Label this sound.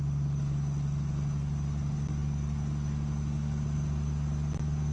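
truck engine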